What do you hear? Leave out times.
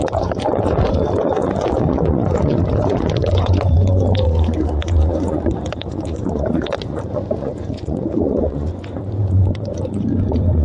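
Motorcycle riding over a muddy, rutted dirt road: the engine's low hum rises and falls under rushing wind on the microphone, with tyres squelching through mud and a few sharp knocks.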